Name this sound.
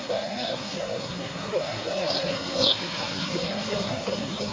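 birds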